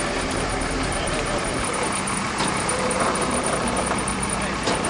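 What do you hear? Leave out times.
Flatbed tow truck's engine running steadily while a crashed car is loaded, with voices of people standing around and a few short knocks late on.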